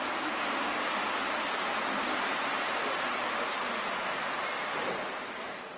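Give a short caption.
Rubber-tyred Paris Metro Line 6 train pulling into the platform.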